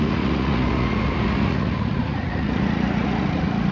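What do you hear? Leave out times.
Go-kart engine heard from onboard, running hard with its pitch rising and falling through the corners.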